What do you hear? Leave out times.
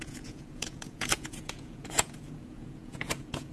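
Paper sticker handled, peeled and pressed onto an album page.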